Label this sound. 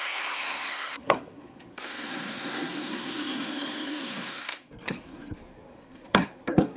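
power saw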